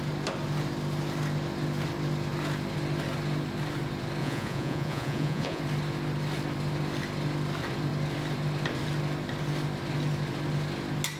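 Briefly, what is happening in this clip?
Metal spatulas scraping and tapping on a frozen rolled-ice-cream cold plate over a steady low hum.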